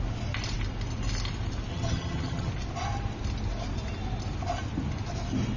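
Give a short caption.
Wooden spatula scraping the crumbly date and nut ladoo mixture out of a pan onto a plate.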